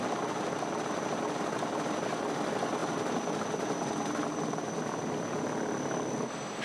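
Steady rumbling whir of a car's wheels spinning on the rollers of a roller test stand, with a thin steady high whine over it.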